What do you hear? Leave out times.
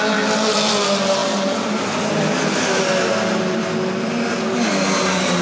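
Several classic Mini racing cars with four-cylinder engines coming up the street together, engines revving hard, their pitch rising and falling.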